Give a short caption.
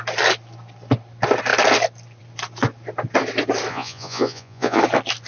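A cardboard trading-card hobby box being opened and its foil card packs pulled out and set down on a table. Irregular rustling, crinkling and tearing come with a few sharp taps, over a low steady hum.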